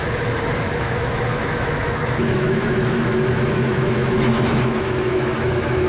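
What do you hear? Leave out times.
Su-25 attack jet in flight, heard from the cockpit: steady jet engine and airflow noise with a low steady whine.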